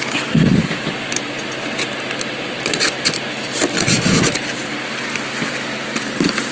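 Cardboard shipping box being opened one-handed: scratching and tearing at the packing tape along the seam, with sharp clicks about two and a half seconds in and a few dull bumps of the box being handled.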